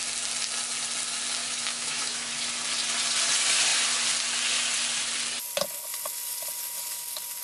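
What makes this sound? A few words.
frying fish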